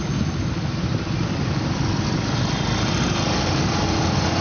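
Small motorcycle engine running steadily while riding, with a steady rush of road and wind noise.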